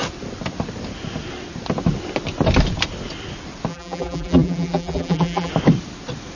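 Plastic pry tool pushing a dash cam power cable into the gap between a car's headliner and A-pillar trim: irregular scrapes, taps and rustles of plastic against plastic trim and fabric.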